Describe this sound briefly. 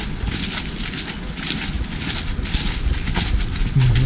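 Footsteps crunching through dry fallen leaves on a forest trail, at a steady walking pace.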